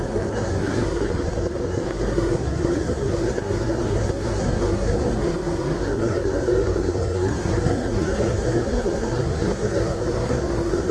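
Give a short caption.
A road vehicle's engine running steadily while driving, its tone drifting slightly in pitch, under a continuous rush of road and wind noise.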